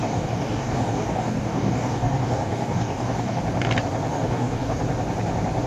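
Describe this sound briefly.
A steady low machine hum.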